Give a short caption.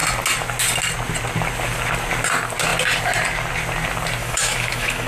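Crabs, squash and string beans in coconut milk simmering in a metal pot, with a spatula stirring and clicking against the pot.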